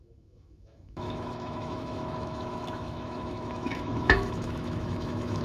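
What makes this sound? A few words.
pan lid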